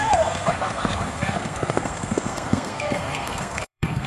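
A Thoroughbred horse galloping on grass: a quick run of hoof thuds. A person's voice calls out with a rising-and-falling whoop about a quarter second in. The sound cuts out abruptly just before the end.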